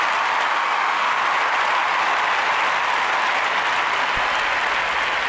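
A large crowd applauding and cheering, swelling at first and then slowly fading. Near the end, two short, loud pitched toots begin.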